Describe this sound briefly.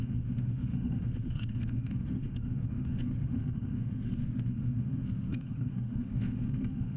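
Bike wheels rolling fast over a rough gravel track: a steady low rumble of tyres and wind on the microphone, with constant small clicks and rattles from the bike over the stones.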